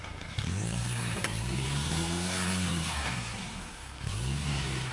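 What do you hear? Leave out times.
Off-road vehicle's engine revving hard again and again.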